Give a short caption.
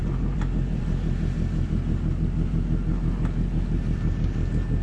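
A boat engine running at a steady speed.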